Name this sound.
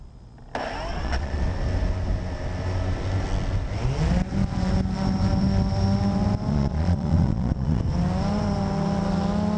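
drone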